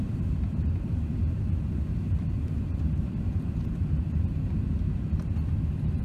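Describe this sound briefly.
Steady low rumble of an Airbus A380's four engines and the rushing air, heard inside the passenger cabin as the airliner climbs after takeoff.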